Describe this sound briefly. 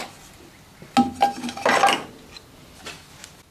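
A few scattered handling knocks.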